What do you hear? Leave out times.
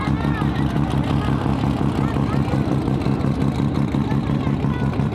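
Drag racing car's engine idling loudly and steadily, with a choppy, evenly pulsing rhythm.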